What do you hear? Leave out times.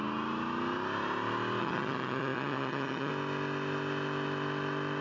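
Chevrolet Silverado Z71 pickup doing a burnout: the engine is held at high revs with the rear tyres spinning in place.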